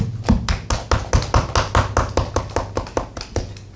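A small group of people clapping, each clap distinct. The clapping thins out and stops about three and a half seconds in.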